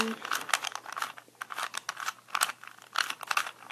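Plastic 2x2 Rubik's cube being turned quickly by hand, its right and top layers clicking and clacking several times a second in an uneven run. The moves are a repeated right-face/top-face sequence that brings the cube back to solved.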